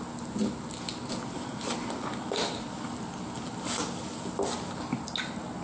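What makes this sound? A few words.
fork on plate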